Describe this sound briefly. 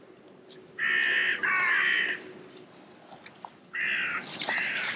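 A crow cawing.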